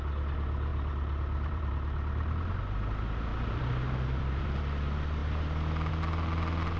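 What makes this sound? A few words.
aircraft engine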